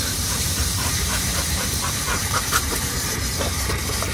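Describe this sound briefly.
Water from a garden hose hissing as it fills the dogs' water bowls, with a dog panting close by.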